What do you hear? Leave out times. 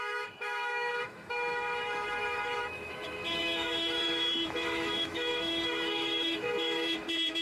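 Many car horns honking together from a slow motorcade, overlapping into a loud, chord-like blare.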